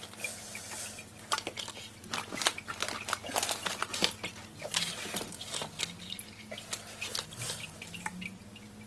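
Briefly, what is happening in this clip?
Handling noise as a PVC sump pump discharge pipe is worked into place in the sump pit: scattered knocks, scrapes and rustles.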